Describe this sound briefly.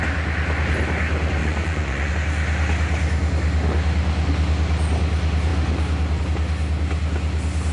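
A passenger train running behind EMD GP9 and GP30 diesel locomotives. There is a loud, steady low diesel drone with a regular pulse, mixed with rail and car rattle from the moving train.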